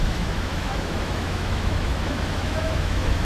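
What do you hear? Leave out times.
Strong wind buffeting the microphone: a steady, gusting low rumble with a hiss above it.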